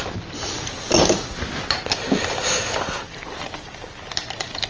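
Small metal clicks and clinks of a hand tool working at the cam caps of a motorcycle engine's open cylinder head. One sharp click comes about a second in, then a few lighter ticks, and a quick run of ticks near the end.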